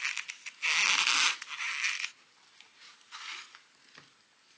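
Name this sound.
bread knife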